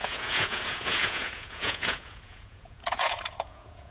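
Rustling and handling noise as a shooter settles in behind a rifle on a rock rest. A short cluster of sharp clicks and knocks comes about three seconds in.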